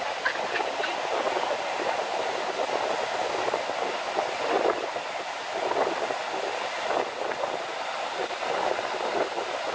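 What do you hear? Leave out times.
Ocean surf breaking and washing over lava rocks at the shore: a steady wash of noise that swells and eases slightly.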